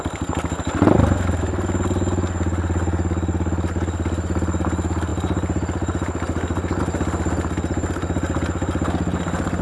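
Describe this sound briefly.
Small motorcycle engine running steadily at low speed along a rough dirt track.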